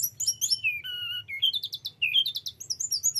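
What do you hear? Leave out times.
Male hill blue flycatcher singing on and on: a long, varied run of rapid high trills, chattering phrases and clear whistles with only brief pauses.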